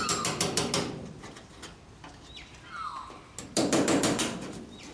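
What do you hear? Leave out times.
Hammer striking a thin file reworked into a chisel, driving it through spot welds on the steel roof channel of a 1961 Volkswagen Type 2 splitscreen bus: bursts of quick metallic taps.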